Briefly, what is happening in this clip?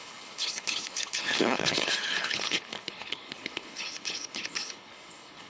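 Footsteps rustling and crackling through leaf litter and brush, in several short bursts.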